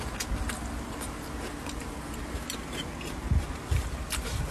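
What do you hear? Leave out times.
A person chewing a mouthful of food close to the microphone: soft wet chewing with scattered small crisp clicks.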